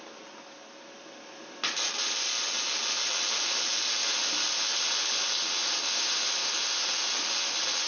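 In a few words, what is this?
welder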